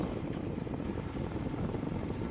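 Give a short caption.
Steady rushing rumble of a motorcycle ride on a wet road: wind buffeting the microphone over the engine and the tyres.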